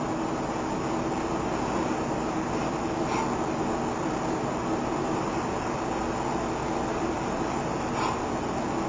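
Steady hum and hiss of running machinery, like an air conditioner, with no clear cutting sounds above it.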